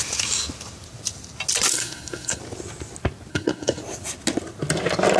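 Footsteps and handling in dry leaf litter: a string of irregular sharp crunches and clicks, then a louder rustling burst near the end.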